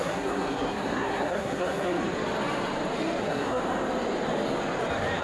meenakshi temple - madurai, tamil nadu, india - meenakshi temple
An evening stroll through the Meenakshi Temple compound.
Recorded November 2007
27 November 2007, ~16:00